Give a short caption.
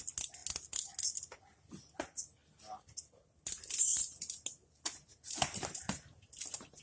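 Large-animal castration bander being worked by hand to tighten the band around a young bull's scrotum.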